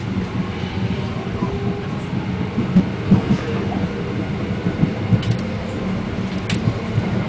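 Seoul subway train running, heard from inside the passenger car: a steady low rumble, with occasional sharp knocks from the wheels over the track.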